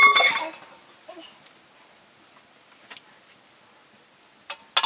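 Steel plate clattering against a hard surface, with a brief metallic ring. A few light knocks follow, and there is another short clatter near the end.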